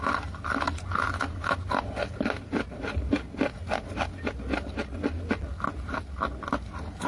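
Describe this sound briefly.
Close-up chewing of baked clay pieces coated with a creamy paste: a rapid, uneven run of crisp crunches and clicks.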